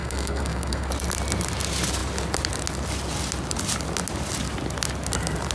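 Pine needles and small twigs crackling as they burn in a small folding steel twig stove: quiet, irregular sharp pops and ticks, several a second, with a few louder snaps.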